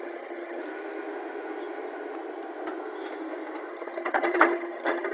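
Hyundai 220LC hydraulic excavator's diesel engine running steadily. About four seconds in, a few sharp knocks and a scrape as the bucket strikes and digs into the dirt.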